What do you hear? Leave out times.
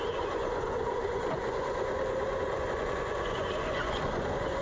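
Electric indoor go-kart at speed: the drive motor's whine rises and falls as the kart accelerates and slows through the turns, over a steady rumble from the tyres and chassis.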